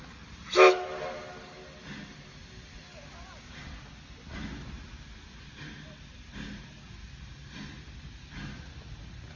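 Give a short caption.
Black Hills Central Railroad No. 110, a 2-6-6-2T Mallet steam locomotive, standing with a steady low hum.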